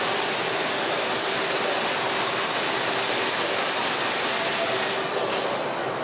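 Steady hiss and hum of a robotic car-body assembly line, with a faint high whine that stops about five seconds in.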